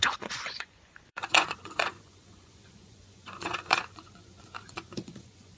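Short budgerigar chirps in the first second, then a lovebird's scattered crunches and clicks in three short bunches as it pecks at a wicker ball in a plastic cup.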